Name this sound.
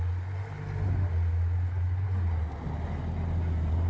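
skid steer loader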